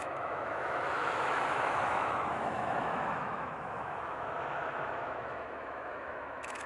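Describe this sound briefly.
Passing road traffic.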